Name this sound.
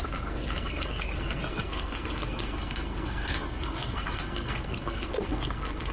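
rooster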